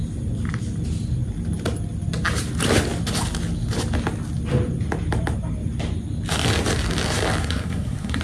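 A nylon backpack being handled: rustling and brief scrapes and clicks of its fabric and fittings, coming and going.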